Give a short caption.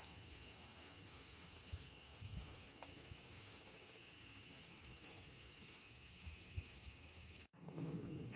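Loud chorus of Japanese insects, a steady shrill drone.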